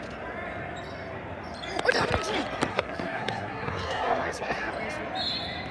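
Crowd voices and chatter echoing in a school gymnasium during a basketball game, with short knocks of the ball bouncing on the hardwood court. The crowd gets a little louder about one and a half seconds in.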